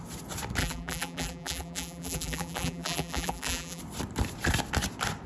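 A deck of oracle cards being shuffled by hand: a continuous, irregular run of sharp card clicks and flutters, with louder snaps now and then.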